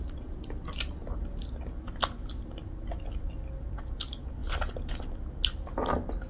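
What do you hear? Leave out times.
Close-miked eating sounds: chewing and biting a hand-fed mouthful of rice and pork trotter pickle, with irregular wet smacks and sharp mouth clicks.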